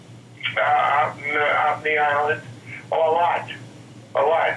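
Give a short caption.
Speech only: a man's voice over a telephone line, thin and cut off in the highs, talking in short phrases with pauses, over a faint steady hum.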